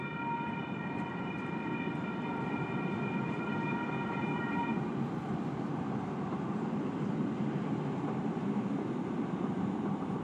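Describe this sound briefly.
Siemens U2A light rail train approaching and rolling through a street crossing.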